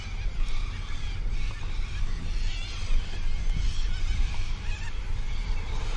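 A flock of birds calling, many short wavering calls overlapping, over the steady low rumble of a car moving slowly.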